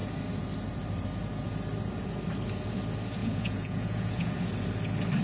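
Outdoor pond ambience: a steady low rumble under a faint high steady tone, with a short high chirp about three and a half seconds in and a soft low bump shortly before the end.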